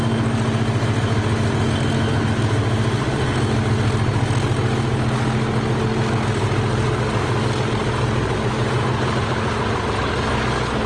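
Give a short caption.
A pair of Class 37 diesel locomotives working hard under load, their English Electric V12 engines giving the deep, steady thrash the class is known for.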